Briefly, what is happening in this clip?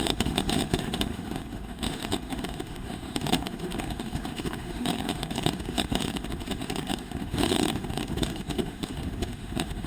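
Mountain bike rolling over a rocky singletrack: steady wind rumble with a constant clatter and rattle of tyres on stones and the bike over the rough surface.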